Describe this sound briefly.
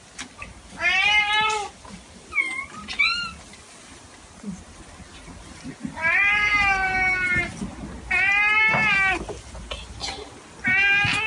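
Domestic cats meowing repeatedly, about seven meows spaced through the stretch, some drawn out and bending in pitch, with one shorter, higher call in between.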